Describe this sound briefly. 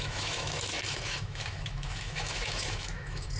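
A few light metallic clinks of a spoon against a stainless-steel mixing bowl as butter is spooned in, over a low steady hum.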